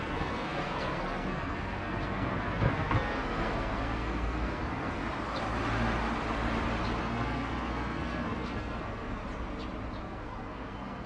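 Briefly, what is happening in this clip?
Road traffic: cars passing along a street.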